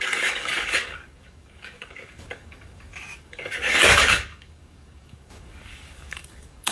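Plastic toy dinosaur clattering as it topples onto a wooden floor about four seconds in, the loudest sound here, with small clicks and taps before and after and a sharp click near the end.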